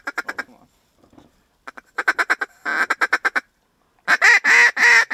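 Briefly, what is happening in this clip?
Hunter blowing a duck call: several quick strings of quacking notes that grow louder.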